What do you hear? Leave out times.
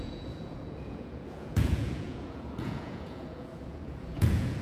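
Jokgu ball being kicked and bouncing on a hardwood gym floor.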